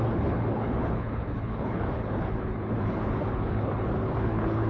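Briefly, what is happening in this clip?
Zanella ZR200 motorcycle's single-cylinder engine running under way on a dirt road.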